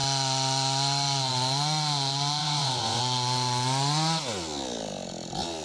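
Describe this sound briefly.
Hyundai 45cc two-stroke chainsaw at full throttle cutting through a log round, its engine pitch dipping and recovering as the chain loads up in the wood.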